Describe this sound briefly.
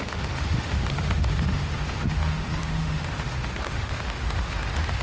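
Steady rain falling, with many small drop ticks through it and a few low thuds.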